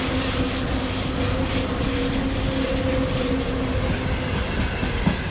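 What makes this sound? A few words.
freight train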